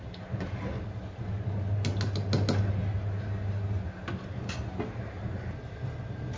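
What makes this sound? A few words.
ladle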